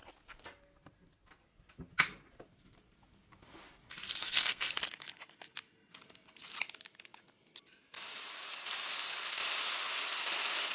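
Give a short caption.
Plastic udon-noodle packet crinkling and tearing as the noodles are added to the pan.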